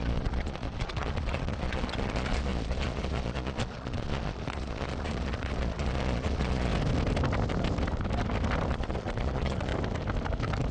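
Waterfall roaring: a steady, loud rush of falling water that starts suddenly.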